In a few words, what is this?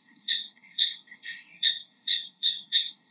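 prairie dog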